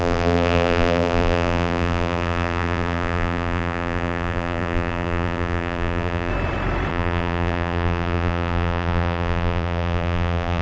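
Double-decker coach's diesel engine idling with a steady low hum, under an even rushing noise.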